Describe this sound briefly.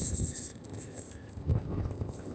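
Wind buffeting the microphone over water lapping against a small boat's hull, an uneven low rumble that swells and dips.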